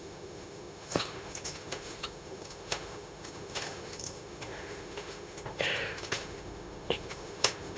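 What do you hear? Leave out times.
Scattered light plastic clicks and clatter from a robotic toy dog as a chocolate Labrador noses and mouths it, with a few short hissy patches in between.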